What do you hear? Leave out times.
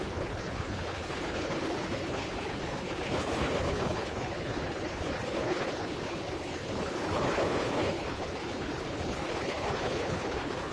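Ocean surf: small waves breaking and washing up on a sandy shore.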